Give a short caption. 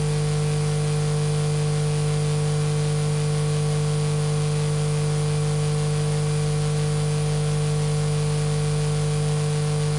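Steady electrical hum made of several constant tones, the lowest one strongest, unchanging throughout, with no speech or other sound over it.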